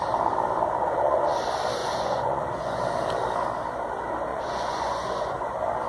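Distant helicopter in flight, approaching: a steady noisy hum without distinct blade beats.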